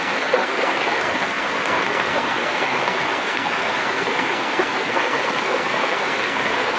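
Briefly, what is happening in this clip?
Rocky forest stream flowing over small cascades between boulders: a steady, even rush and splash of water.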